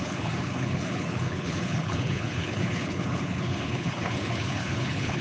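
Wok of chicken simmering in sauce over a gas burner: a steady, even bubbling and burner noise, with a faint tick or two from the wooden spatula.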